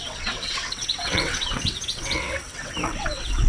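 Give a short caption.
Birds chirping and calling in the background, in many short scattered notes.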